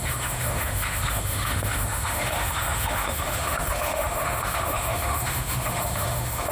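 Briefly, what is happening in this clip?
Water buffalo grazing close by: many short, irregular crunches of grass being torn and chewed, over a steady low rumble.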